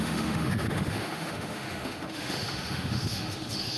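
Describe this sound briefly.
Isuzu Elf HD dump truck's diesel engine, fitted with an aftermarket 'wolf' exhaust, running and revving as the loaded truck drives and manoeuvres.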